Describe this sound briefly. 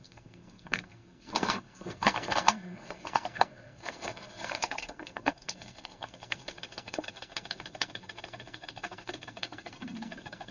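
Thick pancake batter of frying mix, water and kimchi being stirred in a bowl.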